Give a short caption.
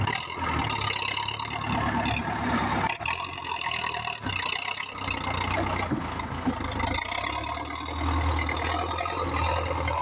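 Ford New Holland 6640 tractor's diesel engine running steadily under load as its front blade pushes soil, with a strong low hum.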